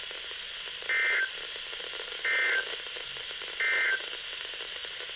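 Weather alert radio playing a NOAA Weather Radio broadcast through its speaker: steady static hiss with three short identical bursts of warbling data tones, about a second and a half apart. The bursts are typical of the SAME end-of-message code that closes an emergency alert.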